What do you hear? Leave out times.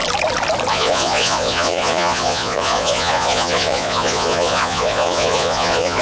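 Small brook babbling: a steady, unbroken run of little trickles and gurgles of flowing water.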